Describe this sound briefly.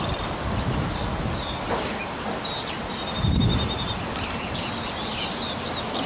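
Small songbirds singing in bouts of quick, jumbled high-pitched phrases over steady outdoor background noise, with a few short low thumps.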